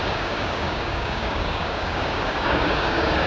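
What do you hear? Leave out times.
Neoplan Tourliner coach's diesel engine as it pulls away, blended with a steady rush of city traffic on the wet street.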